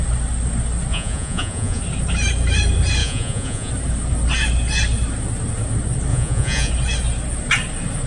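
Bird calls in three short bursts of quick repeated notes, over a steady low rumble, with one sharp click near the end.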